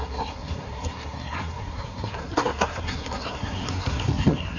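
A flock of young chickens clucking and chirping: many short, high, falling notes overlapping, with a few lower clucks among them.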